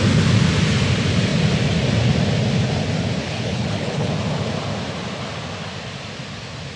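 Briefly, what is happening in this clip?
Sea wave breaking over a pebble beach.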